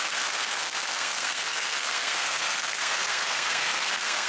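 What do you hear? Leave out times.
Steady, even hiss of water with no pauses and a few faint ticks.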